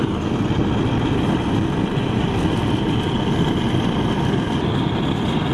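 Handheld gas blowtorch burning steadily, searing the salted, scored skin of isaki (chicken grunt) fillet pieces for aburi.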